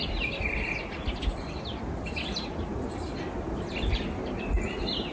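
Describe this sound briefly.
Birds calling in spring woodland.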